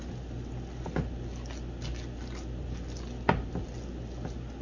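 Silicone spatula stirring a raw ground-meat meatloaf mixture in a glass bowl: soft squishing, with a few light sharp knocks, the clearest about three and a half seconds in.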